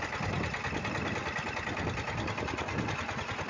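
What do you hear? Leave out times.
Single-cylinder Changfa diesel engine of a bhotbhoti motor van running with a fast, even knocking chug.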